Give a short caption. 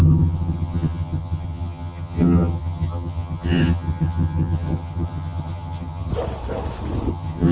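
American bison calling with a few short grunts, over a steady low rumble.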